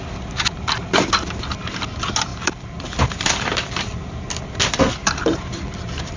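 Scattered light clicks and taps of a 2.5-inch SATA SSD and a mini PC's metal drive carriage being handled and fitted together, with one sharper click about two and a half seconds in.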